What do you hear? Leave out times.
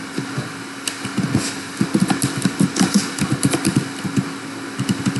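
Typing on a computer keyboard.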